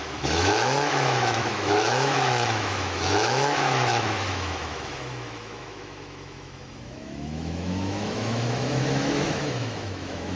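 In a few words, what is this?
car engine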